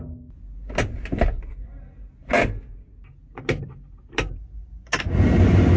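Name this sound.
car engine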